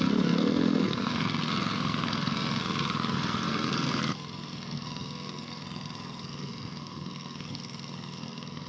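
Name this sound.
tractor engine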